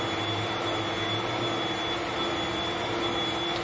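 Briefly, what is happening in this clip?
Electric mixer motor running steadily with an even hum, beating egg whites with cream of tartar.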